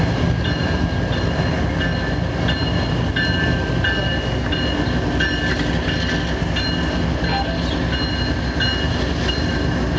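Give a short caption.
BNSF diesel locomotives running by at low speed, a steady engine and rail rumble.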